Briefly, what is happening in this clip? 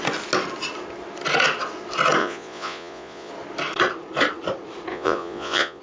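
Sewing machine stitching a blouse side seam in four runs that start and stop abruptly.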